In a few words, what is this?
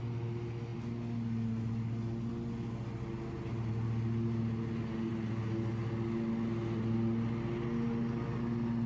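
lawn mower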